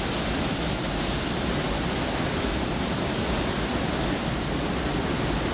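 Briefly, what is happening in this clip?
Waterfall and white-water river at moderate flow, a loud steady rush of falling and churning water.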